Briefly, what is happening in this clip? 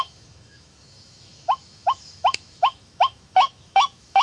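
White-breasted waterhen calling.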